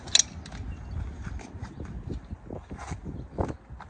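Clicks and knocks of a folding steel-framed camp table being handled and opened out, with one sharp click about a third of a second in and lighter scattered knocks after it.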